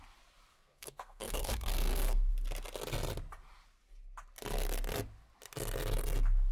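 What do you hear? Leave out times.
Hook-and-loop (Velcro) cable ties being ripped off a table, one after another.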